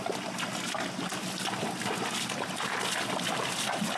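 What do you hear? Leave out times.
Hoofbeats of a quarter horse clip-clopping on a paved drive.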